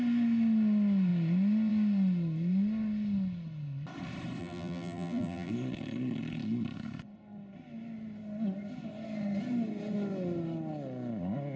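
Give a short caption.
Rally car engines, among them a Škoda Fabia and a Ford Fiesta, driven flat out. Each engine revs up and falls in quick dips at every gear change, and the sound cuts from one car to the next several times.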